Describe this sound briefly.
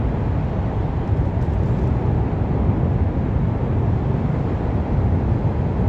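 Steady rumble of passing road traffic.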